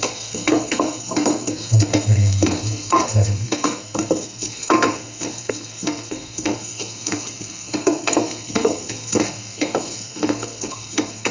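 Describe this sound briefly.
Cumin and coriander seeds sizzling in a little hot oil in a steel pan as they are stirred.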